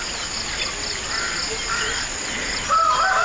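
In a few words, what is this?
rooster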